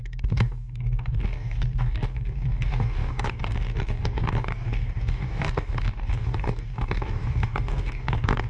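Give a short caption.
Bicycle rolling fast down a rough dirt road: wind rumbling on the handlebar-mounted camera's microphone over tyre noise on the dirt, with frequent rattles and knocks from the bumps.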